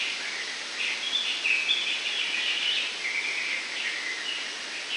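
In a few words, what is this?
birds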